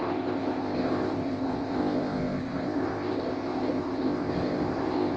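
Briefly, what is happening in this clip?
A small off-road vehicle's engine running at a steady pitch while it is ridden over rough ground, with knocks and rattles.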